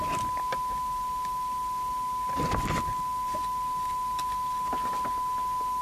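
Steady single-pitch test tone from the signal generator's modulated carrier, heard through the CB radio's receiver audio, with a few handling clicks and rustles; the loudest cluster comes about two and a half seconds in.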